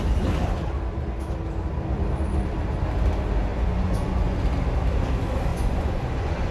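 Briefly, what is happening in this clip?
Single-deck bus's engine and drivetrain running steadily, heard from inside the passenger cabin as the bus drives along.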